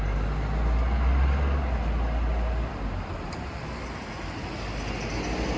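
Road traffic noise from a city street, with a low rumble that is loudest in the first three seconds and then eases to a steadier hiss.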